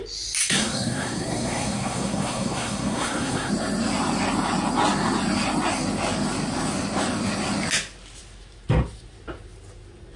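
Handheld butane torch clicking alight and burning with a steady hiss for about seven seconds as it is passed over wet acrylic paint to bring up silicone cells, then shutting off with a click. About a second later comes a single knock as the torch is set down on the table.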